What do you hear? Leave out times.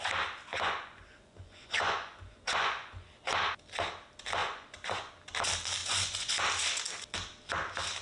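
Chef's knife chopping jalapeño and red bell pepper on a plastic cutting board.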